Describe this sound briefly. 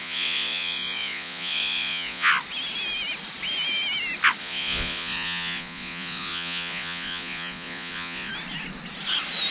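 Birds chirping: many short, falling calls repeated over and over, over a steady high-pitched buzz.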